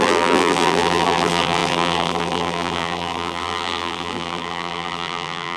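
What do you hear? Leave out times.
WDM-3D diesel locomotive's multi-tone horn, an EMD-like honk, sounding as the locomotive approaches at speed.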